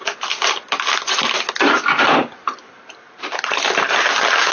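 Plastic blind-bag packet crinkling and rustling as it is snipped open with scissors and pulled apart by hand, in a run of short crackles with a brief lull about three seconds in.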